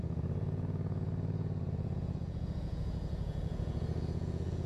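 Motorcycle engine running steadily at low revs, its pitch holding level as the bike rolls slowly.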